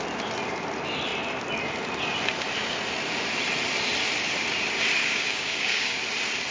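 Thick-cut Angus ribeye sizzling as it is laid on the hot grate of a Weber kettle grill and pressed down. The hiss grows louder about two seconds in.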